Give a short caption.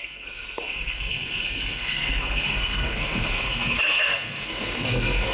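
Ground spices and tomato paste frying in hot ghee in a non-stick pan, with a steady sizzle and a few short metallic clinks.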